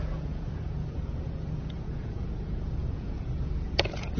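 A steady low rumble, with two sharp knocks a little under a second apart near the end.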